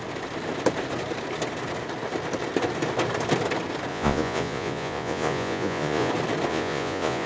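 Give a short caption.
Rain falling on a car's roof and windshield, heard from inside the cabin.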